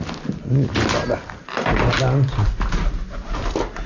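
Low, indistinct voices with scuffs and knocks of footsteps over a rubble-strewn floor, including a thunk about two seconds in.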